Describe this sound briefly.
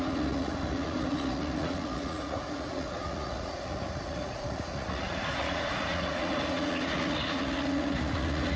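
Liebherr PR 746 crawler bulldozer running.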